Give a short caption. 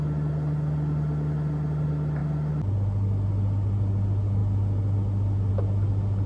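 Drink-making at a bubble-tea counter over a steady hum of café machines.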